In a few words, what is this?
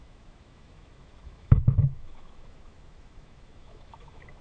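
kayak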